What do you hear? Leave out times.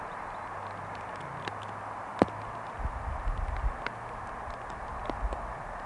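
Open-air ambience: a faint even noise with a steady low hum, irregular low rumbles and a few scattered light clicks.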